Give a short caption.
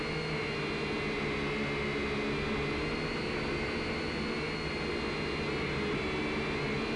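Syma X5C quadcopter's four small electric motors and propellers whining loudly and steadily up close, the pitch wavering slightly as the drone hovers and shifts position.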